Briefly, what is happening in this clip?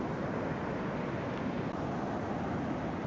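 Heavy surf from a double-to-triple-overhead swell breaking and churning into whitewater.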